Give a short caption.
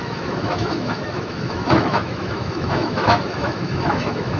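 JCB backhoe loader's diesel engine running steadily, with a series of loud metallic clanks and knocks as the front loader bucket works rubble.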